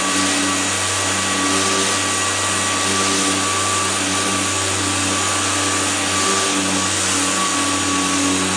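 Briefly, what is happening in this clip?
Hand sanding on a car's door panel.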